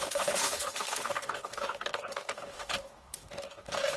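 Clear plastic dust bin of a Dyson cordless vacuum being shaken over a wheelie bin, with its hinged base flap open: a fast, irregular rattle of plastic clicks and clatters as the collected dust and hair are knocked out.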